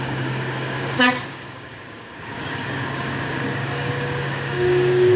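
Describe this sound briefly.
Heavy truck engines running at low speed.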